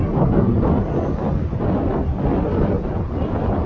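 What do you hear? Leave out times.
Road traffic noise heard from a moving vehicle: a steady rumble of engines and tyres.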